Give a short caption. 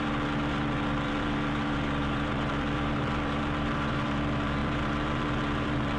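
Powered parachute's engine and propeller running steadily in level flight, loud and holding one unchanging pitch.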